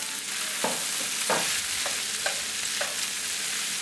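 Metal spatula scraping and knocking against a stainless frying pan as mashed potato stuffing is stirred and turned, about five strokes, over a steady sizzle of hot oil.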